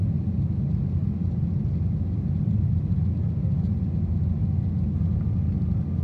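Steady cabin noise inside an Embraer 190 airliner in flight after takeoff: an even, low rumble of its GE CF34 turbofan engines and the airflow over the fuselage.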